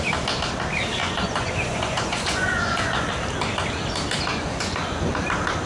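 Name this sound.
woodpecker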